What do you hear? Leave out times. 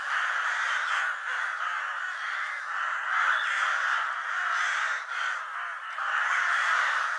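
A flock of crows cawing, many calls overlapping into a continuous dense chorus.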